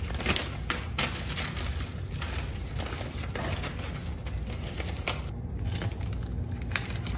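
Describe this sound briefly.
Rustling and crinkling as packaging is handled, with a few sharp clicks.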